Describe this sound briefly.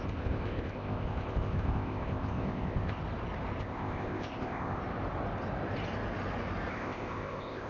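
Steady street traffic noise with a red double-decker city bus running as it drives past.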